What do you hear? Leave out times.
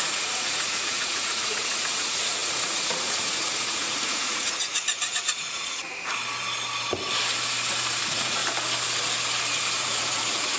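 Steady running noise of factory machinery and electric fans, with slabs of peanut-rice snack sliding off a conveyor onto a steel table. The crunchy pieces clatter as gloved hands break them up and scoop them into plastic bags.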